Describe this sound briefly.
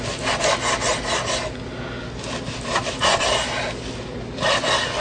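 Knife slicing through a cooked strip loin steak onto a wooden cutting board.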